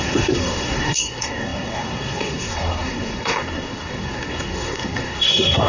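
Scattered short clicks and clinks of metal parts being handled while an amplifier board with its aluminium heatsink is worked on by hand.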